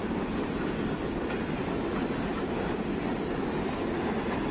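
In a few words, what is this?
freight train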